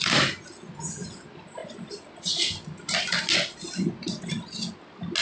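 Microwave oven accessories wrapped in plastic being handled in polystyrene packing: several short bursts of plastic crinkling and rustling with light clinks of a metal ring, the loudest just after the start.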